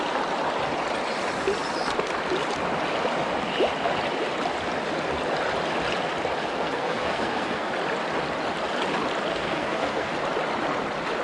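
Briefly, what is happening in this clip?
River water rushing steadily over rocky riffles.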